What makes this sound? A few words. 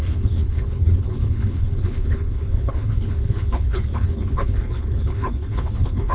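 puppy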